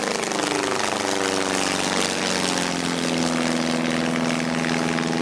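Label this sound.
autogyro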